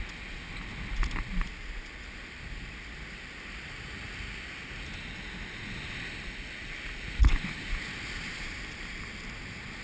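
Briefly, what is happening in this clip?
Waves breaking and washing over rocks with wind on the microphone, a steady sea noise.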